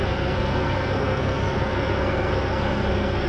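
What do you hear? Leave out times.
Diesel engine of a Western Star dump truck idling steadily.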